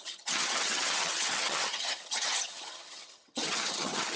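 Crumpled packing paper rustling and crinkling as hands dig through a cardboard shipping box: a long loud rustle from about half a second in, dying away, then more crackly rustling starting again about three and a half seconds in.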